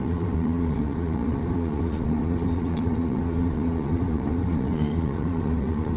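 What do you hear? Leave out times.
Cabin noise of a Boeing 737 MAX 8 with its CFM LEAP-1B engines running.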